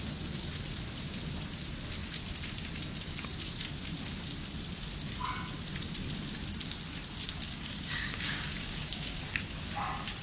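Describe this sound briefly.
Hailstorm: hailstones falling in a steady hiss thick with sharp clicks of stones striking.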